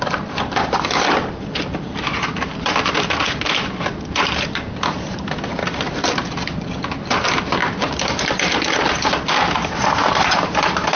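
Small cardboard boxes being handled and opened: irregular rustling, clicking and tapping of cardboard flaps, busiest in two spells in the first half and near the end.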